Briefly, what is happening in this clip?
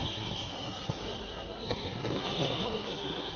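Sneakers squeaking on the hard floor of an indoor futsal court during play, in short high squeals, with a few sharp thuds of the ball being kicked.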